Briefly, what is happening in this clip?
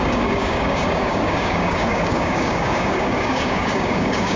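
DB class 216 diesel-hydraulic locomotive passing close by, its diesel engine running loud and steady, with its wheels clacking over the track.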